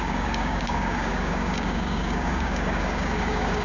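Car engine idling steadily, a low even rumble, with a few light clicks about half a second and nearly a second in as pliers work the door-handle clip.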